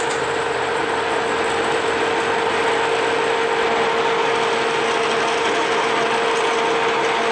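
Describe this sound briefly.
Metal lathe running with a larger twist drill fed from the tailstock into a spinning metal plate, opening up a started hole: a steady tone from the running machine over the noise of the cut, growing slightly louder late on as the drill bites and throws chips.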